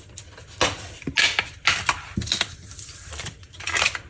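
Small clear plastic storage case handled while sleeved photocards are slipped into it: a handful of sharp plastic clicks and taps at irregular spacing.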